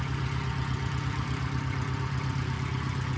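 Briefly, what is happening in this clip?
Cessna 150's four-cylinder Continental O-200 engine and propeller running at low taxi power as the plane rolls past.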